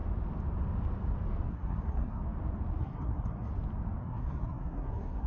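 McLaren 620R's twin-turbo V8 idling steadily, a low, even rumble.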